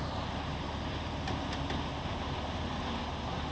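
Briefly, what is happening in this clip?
Steady engine drone of a river passenger ship under way, with water rushing along its hull. Over it, the outboard motors of small motorboats running alongside whine, their pitch rising and falling a few times.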